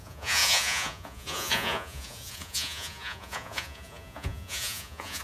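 Paper instruction sheet being handled and rustled, in several short bursts of crinkling.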